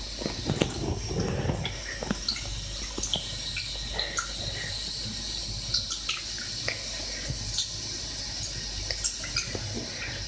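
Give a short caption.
Shallow bathtub water splashing and dripping in small, irregular plips as a cat paws and plays in it.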